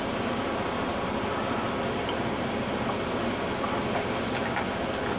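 A cricket chirping steadily, about three even chirps a second, over a faint background hiss, with a couple of faint clicks late on.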